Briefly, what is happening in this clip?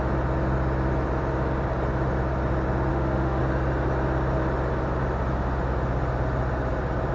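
Cockpit sound of a Diamond DA40 single-engine light aircraft on final approach and landing: a steady engine-and-propeller drone over rushing airflow.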